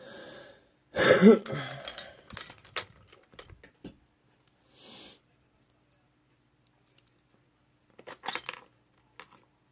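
Keys jangling and small brass lock parts clinking as an American Lock 1100 padlock is taken apart, the loudest jangle about a second in. Scattered soft clicks and a couple of short rustles follow, dying away near the end.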